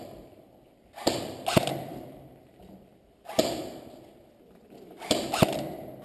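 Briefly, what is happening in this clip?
Airsoft gunfire.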